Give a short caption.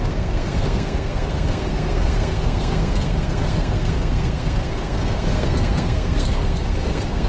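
Safari vehicle driving on a gravel dirt road: steady engine and tyre rumble with occasional clicks and rattles.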